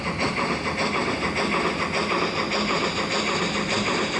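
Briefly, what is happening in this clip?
Recorded steam-locomotive exhaust chuffs from the Zimo MX645R sound decoder in a Hornby OO gauge Crosti 9F 2-10-0 model, played through its onboard speakers in a steady, even beat.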